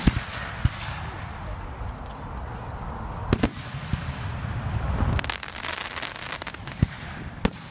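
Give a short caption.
Fireworks display: scattered sharp bangs of aerial shells bursting.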